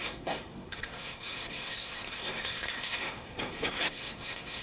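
Aerosol spray paint can hissing as paint is sprayed onto freshly welded steel, starting about a second in and running on steadily.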